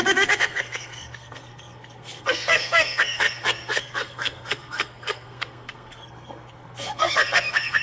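High-pitched laughter in three bouts of quick repeated syllables, the longest in the middle, over a steady low hum.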